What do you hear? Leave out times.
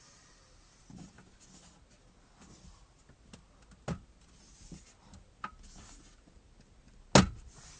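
Hands working in a car's dashboard stereo opening: scattered sharp clicks and knocks from handling the parts, about five.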